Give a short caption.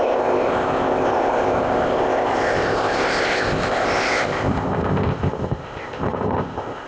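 GO Transit bilevel commuter train passing close by at speed.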